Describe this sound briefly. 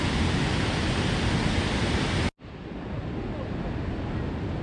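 Water rushing steadily over the cascades of the Krka waterfalls, a dense, even noise.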